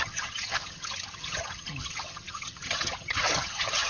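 Shallow muddy water splashing and sloshing as a person wades and gropes through it by hand, with a few stronger splashes near the end.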